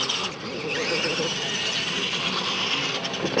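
Radio-controlled monster trucks racing on a dirt track: a steady high motor and gear whine.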